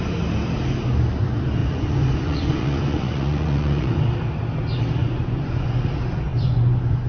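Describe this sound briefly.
Steady low rumble of city traffic, with scattered short high chirps.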